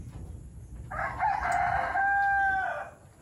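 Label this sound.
rooster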